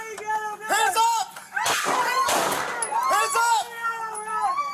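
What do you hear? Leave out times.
Frantic, high-pitched screaming and yelling, picked up by a police body camera.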